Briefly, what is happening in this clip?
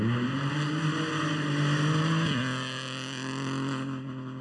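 Peugeot 208 rally car accelerating hard past at full throttle.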